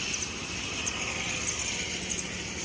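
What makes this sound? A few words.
motorcycle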